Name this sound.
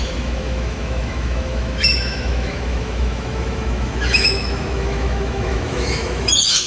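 lorikeet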